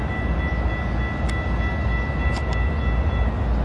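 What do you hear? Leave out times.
Railroad train noise.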